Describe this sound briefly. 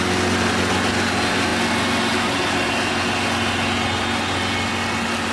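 John Deere 5100R tractor's diesel engine running at a steady speed, driving hydraulic rotary brushes that scrub weeds from paving with a steady hiss.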